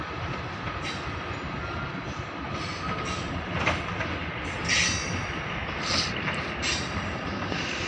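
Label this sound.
train horn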